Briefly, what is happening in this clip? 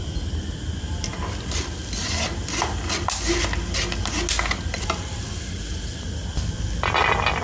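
A steel spoon clinks a few times against a wire-mesh strainer while raw peanuts fry in oil in a kadhai, over a faint steady sizzle.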